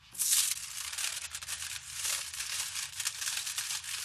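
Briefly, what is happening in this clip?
Aluminium foil being crumpled and folded by hand.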